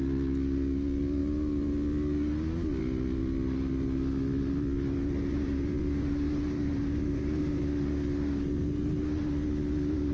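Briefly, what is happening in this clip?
Honda Bros 125 trail bike's single-cylinder four-stroke engine under load, heard close up from the bike as it rides a dirt trail.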